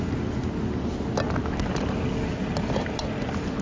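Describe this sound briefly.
Jindo dogs eating boiled pork: a few short, sharp chewing and crunching clicks scattered over a steady low hum.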